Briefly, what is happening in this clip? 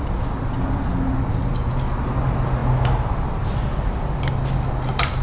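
Steady low hum, with a few light clicks and knocks from a wooden board and tools being handled against a brick wall.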